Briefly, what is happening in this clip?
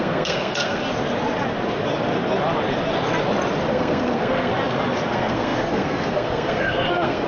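Steady hubbub of a large crowd's indistinct voices, with a few sharp clicks here and there.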